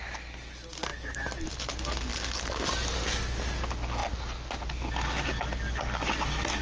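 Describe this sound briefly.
A small cardboard trading-card box being handled and opened, with the foil-wrapped pack inside crinkling.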